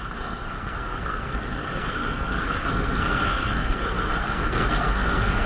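Steady rushing of skiing downhill on a camera: wind on the microphone and skis sliding over the snow, growing slowly louder as speed builds.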